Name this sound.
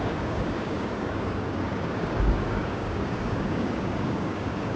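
ocean waves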